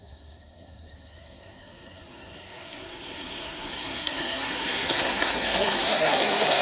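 A 20.3-scale narrow-gauge model train running on 45 mm garden-railway track as it approaches and passes close by, its wheels rattling on the rails. The sound grows steadily louder and is loudest about five and a half to six and a half seconds in, as the coaches go past.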